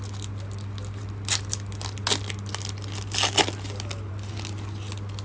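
Foil wrapper of a Panini Mosaic trading-card pack being slowly torn open, crinkling, with a few sharper crackles scattered through. A steady low hum sits underneath.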